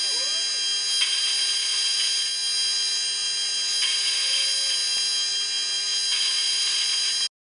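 Warco WM180 mini lathe running while a turning tool cuts the end of the steel crank pin: a steady high motor-and-gear whine with cutting hiss that grows and fades a few times. It cuts off abruptly near the end.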